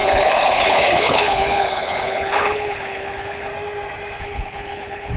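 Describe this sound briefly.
Small electric stand-up scooter's motor whining as it rides past on asphalt.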